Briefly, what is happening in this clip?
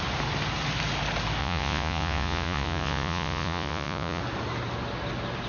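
Ford Transit van driving slowly past on a gravel drive.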